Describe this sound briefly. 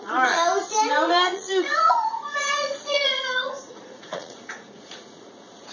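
A young child's high-pitched babbling and vocalising, with no clear words, for most of the clip.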